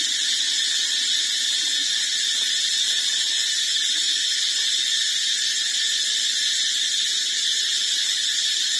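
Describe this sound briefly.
A steady, high-pitched whine made of several tones sounding together.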